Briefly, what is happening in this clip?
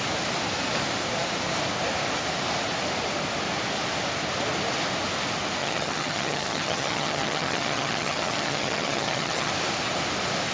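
Tidal rapids at flood tide: fast sea water rushing and breaking in a large standing wave, a steady, even rushing noise that does not let up.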